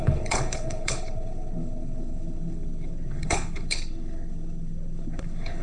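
A few light clicks and taps, as small plastic toy figures are handled and set down on a tabletop, over a low steady hum.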